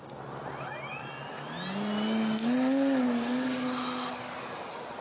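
Electric RC airplane's motor and propeller spooling up for a takeoff run. A whine climbs steadily in pitch, then a strong propeller buzz swells, is loudest about two and a half seconds in, and holds steady before easing off.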